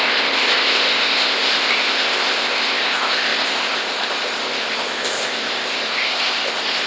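Steady, even hiss of distant outdoor ambience with a faint low hum underneath.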